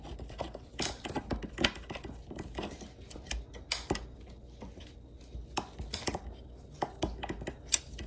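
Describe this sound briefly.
Small pet nail clippers snipping a ferret's claws.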